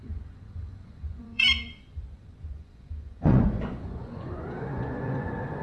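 BMW 7 Series (F01/F02) engine started remotely. A short beep comes about one and a half seconds in. About three and a half seconds in the engine cranks and fires with a sudden loud burst, then settles into a steady idle.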